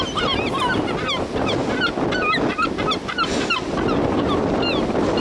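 Several gulls calling, a quick run of short, hooked, yelping notes that overlap one another, over a steady background rush.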